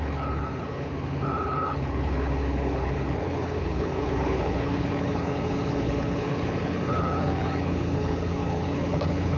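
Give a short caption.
Bobcat T76R compact track loader's 74 hp diesel engine running.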